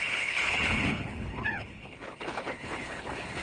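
Riders screaming on the Expedition Everest roller coaster, a sustained chorus of screams that breaks off about a second in. A few short rising-and-falling yells follow, over the rumble of the train running on the track.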